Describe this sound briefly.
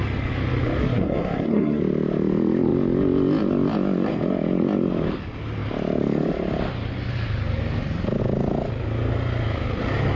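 A Yamaha WR-F four-stroke single-cylinder enduro motorcycle being ridden hard. The engine revs up and down again and again as the throttle is opened and closed, with short drops in level at a few throttle lifts.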